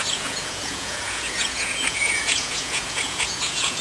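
Dogs at play: a Dogue de Bordeaux and a Boxer making faint dog noises over a steady outdoor hiss. A few short high chirps come through, one held a little longer about two seconds in.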